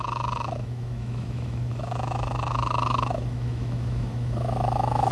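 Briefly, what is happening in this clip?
Domestic cat purring steadily while kneading, close to the microphone.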